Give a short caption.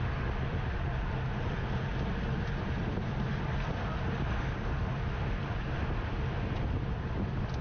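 Steady, loud wind buffeting the microphone of a camera on a bicycle racing at speed.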